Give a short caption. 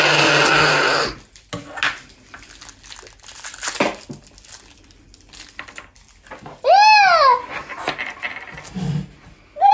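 A young child's high-pitched squeals.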